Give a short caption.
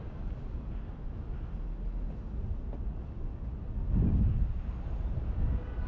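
Wind buffeting an action camera's microphone.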